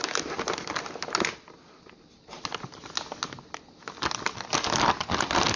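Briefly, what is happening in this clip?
Anti-static shielding bag crinkling and rustling as the graphics card inside it is lifted and handled. It comes in bursts.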